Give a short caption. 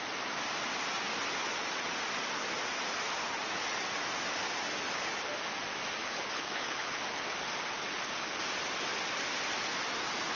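Whitewater rapids on the Chattooga River rushing in a steady, unbroken wash of noise.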